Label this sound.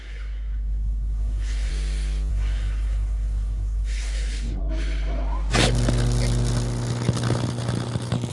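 electric chair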